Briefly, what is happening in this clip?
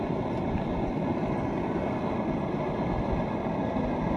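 Portable gas canister stove burner running steadily under a pot of steaming food.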